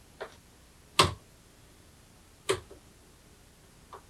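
Three separate sharp clicks from a laptop's keys, a faint one first and the loudest just over a second in, against near silence.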